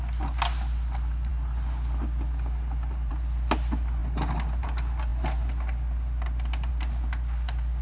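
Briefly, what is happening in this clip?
Irregular plastic clicks and rattles of wiring-harness connectors being unplugged from a Tesla Model S front door panel.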